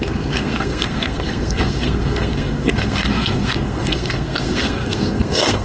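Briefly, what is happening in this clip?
Close-up eating sounds of roti canai topped with fried egg being bitten and chewed.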